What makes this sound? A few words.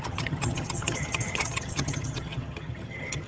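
bolt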